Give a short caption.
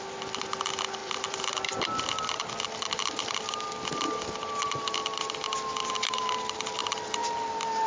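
Hand sanding of a rubber CV joint boot with 80-grit sandpaper: quiet, irregular scratching and scuffing of the paper on the rubber as the hard, crusty, cracked outer layer of the aged boot is rubbed off.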